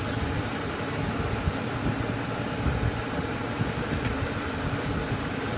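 Steady low background rumble, like a running fan or air conditioner, with a few faint clicks.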